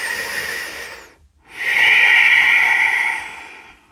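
A woman breathing deeply and audibly through the airway: two long, airy breaths, the second longer and louder.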